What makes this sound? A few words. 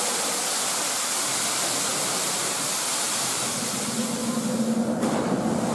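waterfall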